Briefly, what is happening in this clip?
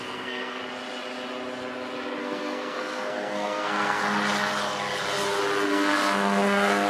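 Paramotor's engine and propeller droning as the powered paraglider flies past low overhead, the pitch sweeping up and down with each of several passes.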